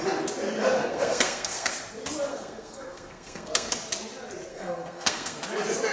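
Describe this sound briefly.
Quick, uneven smacks of hand strikes landing on padded gloves held up as targets, a dozen or so over the stretch, with an indistinct man's voice underneath.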